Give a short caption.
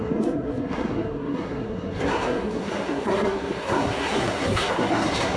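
London Underground Victoria line train (2009 Tube Stock) running into the platform.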